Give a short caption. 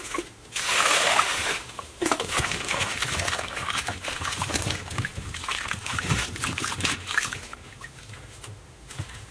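Vegetables being washed by hand in a metal basin of water: splashing and sloshing, with water running and dripping off them back into the basin.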